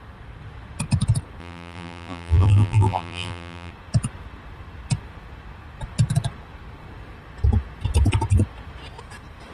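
Computer mouse clicks and keyboard keystrokes, faint and scattered, coming in small clusters a second or two apart.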